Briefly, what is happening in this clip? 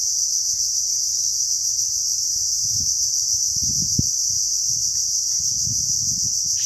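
A steady, high-pitched chorus of insects droning without a break in a mangrove forest, with a few short falling chirps over it. Scattered low thumps sound now and then.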